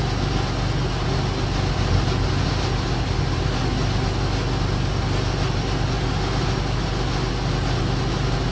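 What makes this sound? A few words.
hum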